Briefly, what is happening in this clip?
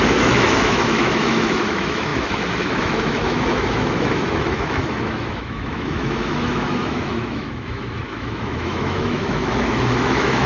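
JCB 541-70 telehandler's diesel engine running as the machine drives and manoeuvres, its revs rising and falling again and again.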